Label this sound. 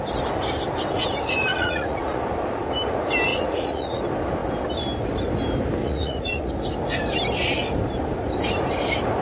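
gull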